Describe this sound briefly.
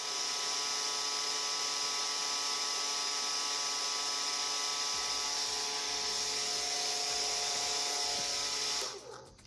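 Two small hair-dryer fan motors of a homemade solder fume extractor running steadily with a high whine.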